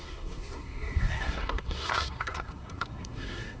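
Handling noise: a low rumble with a few light knocks and scrapes as a plastic tower air purifier is handled and moved about.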